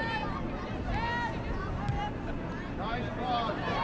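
Voices calling out across a soccer field over a background of crowd chatter, with a single sharp knock about two seconds in.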